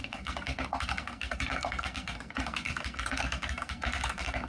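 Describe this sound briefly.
Continuous fast typing on an Anne Pro 2 mechanical keyboard fitted with Krytox-lubed Glorious Panda tactile switches and felt and Thinsulate foam dampening inside the case. The key presses run as a dense stream of clicks.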